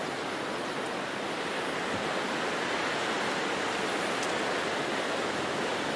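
Approaching bi-level commuter train, cab car leading: a steady rushing noise that slowly grows louder as it nears.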